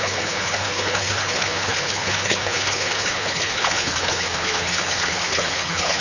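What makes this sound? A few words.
rushing noise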